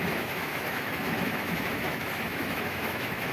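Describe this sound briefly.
Heavy rain falling on flooded pavement and puddles: a dense, steady hiss of drops splashing on water.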